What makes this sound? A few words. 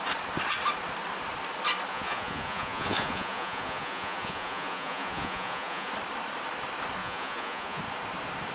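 printer carriage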